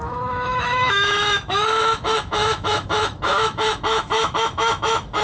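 Chicken calling: one long held note lasting about a second and a half, then a fast run of short, loud, repeated calls at about four a second.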